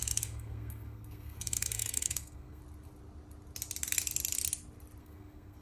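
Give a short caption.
Seiko 5 Sports SRPD65K1's unidirectional steel bezel being turned by hand.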